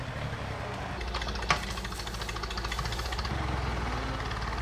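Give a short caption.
Massey Ferguson MF-40 backhoe's engine running under load as its front loader bucket pushes dirt. The sound comes in several short stretches that cut abruptly from one to the next, some louder, some quieter.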